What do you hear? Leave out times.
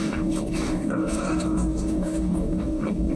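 Close-miked crunching and chewing of crispy fried chicken: irregular short crisp crunches over a steady low hum.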